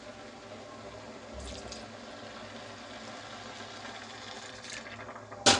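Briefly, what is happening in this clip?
Full-cream milk being poured from a pot into a pressure cooker of grated carrots: a steady pouring splash.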